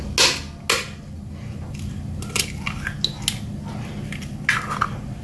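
A spoon and an egg clicking and tapping against a stainless-steel mixing bowl as the egg is cracked with the spoon's edge: two sharp clicks about half a second in, then lighter taps and a quick cluster of clicks near the end, over a steady low hum.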